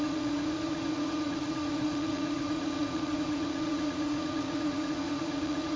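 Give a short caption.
Steady hum at one unchanging pitch, with fainter overtones above it.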